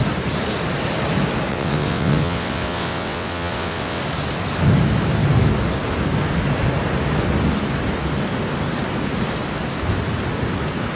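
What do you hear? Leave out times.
Steady rain falling with thunder rumbling.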